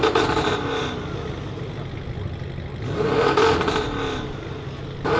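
Audi RS6, tuned to about 640 horsepower, revved hard three times while standing still. Each blip rises and falls back, the second one the longest, with the engine running steadily in between.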